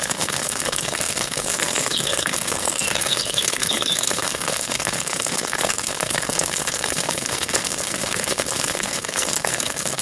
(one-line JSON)
{"title": "Pourcharesses, France - Frozen stream", "date": "2016-04-28 06:10:00", "description": "The Lozere Mounts. Early on the morning, slowly the sun is awakening. I'm shivering because of cold. This is a small stream, with a large part completely frozen.", "latitude": "44.40", "longitude": "3.86", "altitude": "1487", "timezone": "Europe/Paris"}